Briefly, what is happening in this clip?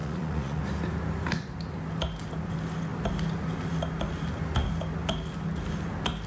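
Wooden rolling pin rolling out a stuffed paratha dough on a wooden board, with scattered light clicks and knocks as the pin moves, over a steady low hum.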